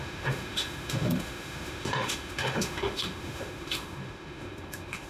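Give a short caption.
Tableware clinking during a meal: scattered short clicks and knocks of bowls, plates and eating utensils.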